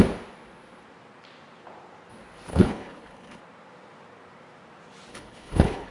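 Three sharp thumps about three seconds apart, each led in by a brief high swish, one on each count of a slow taekwondo basic movement.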